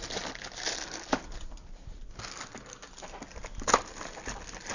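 Plastic zip-lock accessory bags crinkling and rustling as they are handled and pushed aside, with a few sharper crackles, the loudest about four seconds in.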